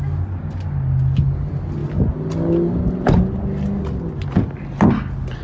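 Pickup truck doors: a sharp thud of a door shutting about three seconds in, then a second sharp click as the front door latch is opened, over a low steady hum.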